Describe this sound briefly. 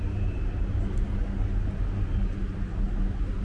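Steady low mechanical drone with a constant hum from a docked cruise ship's onboard machinery running at berth.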